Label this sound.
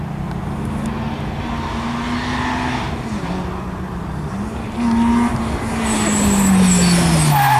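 rally car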